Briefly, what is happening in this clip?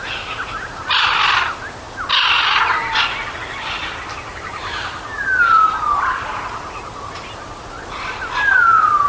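Northern cardinal singing.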